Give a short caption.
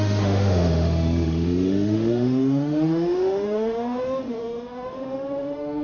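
Small youth ATV engine running.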